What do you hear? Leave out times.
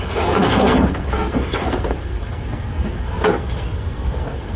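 Large cardboard boxes holding a base cabinet being pushed and shoved into a pickup truck bed: several scraping, knocking handling sounds.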